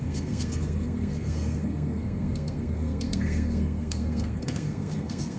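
Light clicks and rustling of thin hookup wires and a small plastic meter module and connector plug being handled, a few sharp ticks scattered through, over a steady low hum.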